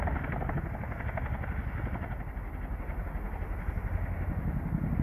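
Boeing CH-47 Chinook tandem-rotor helicopter in flight, its rotor blades beating in a steady, rapid pulse over the engine noise.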